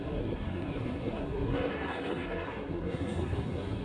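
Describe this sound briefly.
Steady, loud road and engine rumble heard from inside a vehicle driving through a road tunnel.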